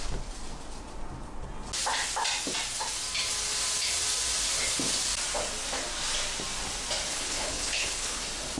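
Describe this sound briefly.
Dough being worked by hand on a wooden board, with scattered clicks.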